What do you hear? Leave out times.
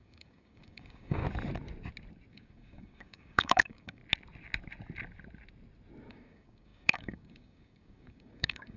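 Underwater sound: scattered sharp clicks and knocks at irregular intervals over a faint steady hiss.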